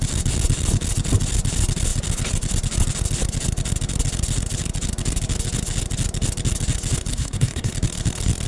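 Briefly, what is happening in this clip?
Laser engraver's galvo scanning head buzzing as it marks a copper coin.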